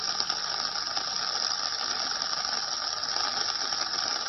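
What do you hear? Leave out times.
Steady hiss of rain falling.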